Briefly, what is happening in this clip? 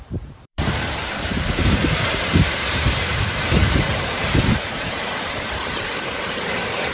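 Wind gusting against a phone's microphone, heard in three cut-together clips.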